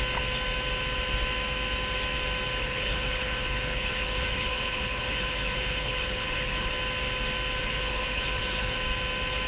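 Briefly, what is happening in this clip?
Steady electrical hum made of several constant tones over an even hiss.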